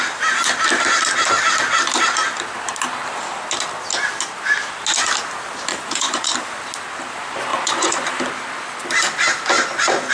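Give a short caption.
Irregular metallic clicks and clinks of hand tools (socket, Allen key, locking pliers) working the top nut of a coilover strut as it is tightened down by hand.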